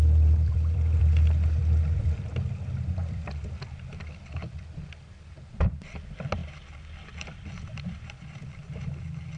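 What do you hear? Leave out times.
Steady low rumble of a kayak under way on open water.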